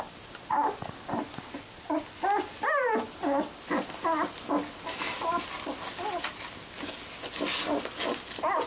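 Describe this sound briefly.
Twelve-day-old Samoyed puppies squeaking and whimpering in a long run of short calls, many sliding up or down in pitch.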